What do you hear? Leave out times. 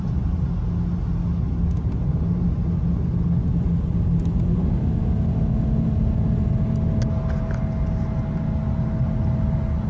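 BMW engine and exhaust droning steadily at highway cruising speed, heard inside the cabin over road and tyre noise, with no revving.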